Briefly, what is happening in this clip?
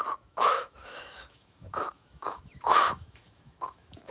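A person making mouth noises.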